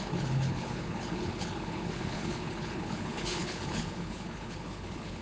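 Large steel pot of water with vermicelli (seviyan) in it boiling hard, a steady bubbling with a few faint pops.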